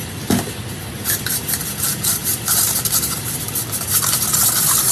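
A soft-bristled brush stirring mica powder into isopropyl alcohol in a small paper cup: quick, fine scratchy swishing strokes, after a single knock about half a second in.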